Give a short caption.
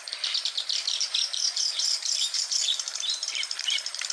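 Birds calling.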